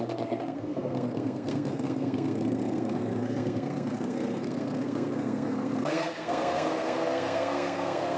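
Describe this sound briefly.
Rotary engine of a naturally aspirated Toyota Starlet drag car.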